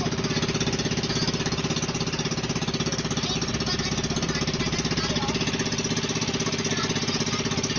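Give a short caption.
A fishing boat's engine running loudly and steadily at an even speed.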